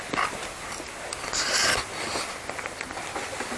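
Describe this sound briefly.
Handling noise from the rider's camera and jacket: a cluster of sharp clicks and knocks.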